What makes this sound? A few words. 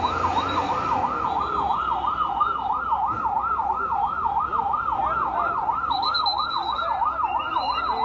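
siren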